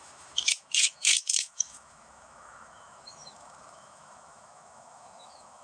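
Bolt of a Sig Sauer Cross bolt-action rifle being cycled between shots: a quick run of sharp metallic clicks and clacks lasting about a second and a half, near the start.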